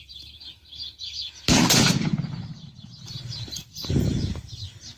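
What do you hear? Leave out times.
A flock of rosy starlings chattering, a dense mass of high chirps.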